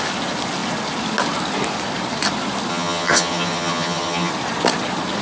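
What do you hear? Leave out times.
Block heel of a black lugged-sole high-heel ankle boot knocking and scraping on concrete: a few sharp, spaced-out clicks.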